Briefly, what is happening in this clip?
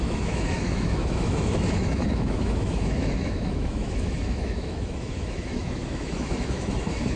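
A train's cars rolling past with a steady, loud rumble of wheels on rails.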